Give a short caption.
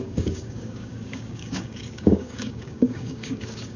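A large honey bee colony humming steadily as it is disturbed, with a few sharp knocks and clicks from hands and tools working at the comb and wood.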